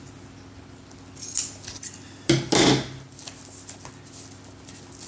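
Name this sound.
scissors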